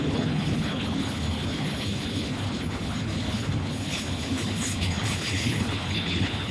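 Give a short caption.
Freight train of crude-oil tank wagons rolling past close by, loud and steady.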